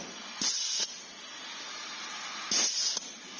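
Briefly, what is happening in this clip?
Compressed air hissing as it is fed through a hose and spark-plug-hole adapter into an engine cylinder for a head gasket leak test, after a few light clicks of handling the fitting.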